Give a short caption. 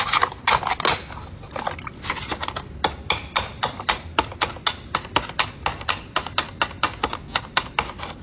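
Metal paint scraper scraping old coating off a black telescope tube section held in soapy water, in runs of quick repeated strokes, with water splashing and dripping.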